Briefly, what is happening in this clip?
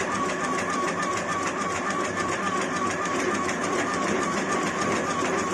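Automatic agarbatti (incense stick) making machine running, a fast, even mechanical chatter over a steady whine.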